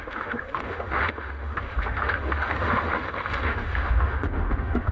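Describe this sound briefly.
Sea water sloshing and splashing right against a waterproof camera housing, over a heavy low rumble of water and wind buffeting the microphone, with frequent sharp splashes and knocks.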